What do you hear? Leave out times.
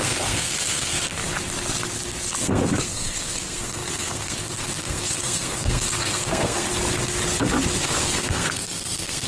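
Pork belly sizzling steadily in a frying pan over a wood fire.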